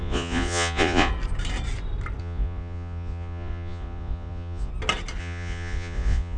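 Steel ladle clinking and scraping against stainless-steel serving pots as curry is dished out: a cluster of clinks in the first two seconds, then another clink about five seconds in.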